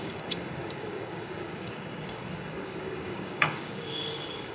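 Two brief clicks of a glass bowl and spoon, several seconds apart, as a wet chopped-vegetable and ketchup mixture is tipped out onto fried noodles in a non-stick pan, over a steady low hiss.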